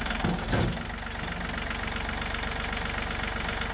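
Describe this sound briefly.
John Deere compact tractor's diesel engine running steadily while its front loader carries a steel dumpster.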